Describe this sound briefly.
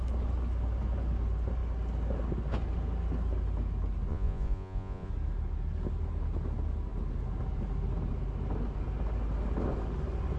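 Jeep Wrangler engine and exhaust running low and steady as it crawls along the trail, the pitch of the rumble shifting a couple of times.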